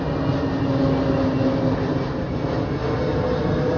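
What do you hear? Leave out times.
Twin-engine jet airliner passing low overhead: a loud, steady engine roar with a whine whose pitch slowly falls as it goes by.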